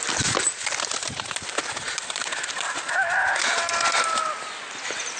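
Van pigeons' wings clapping and flapping as they take off, a string of sharp claps, with a rooster crowing once from about three seconds in.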